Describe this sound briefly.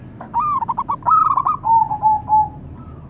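Zebra dove (perkutut) singing.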